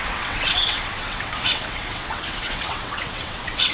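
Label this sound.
sparrow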